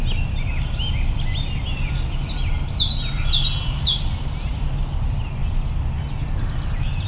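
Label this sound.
wild turkey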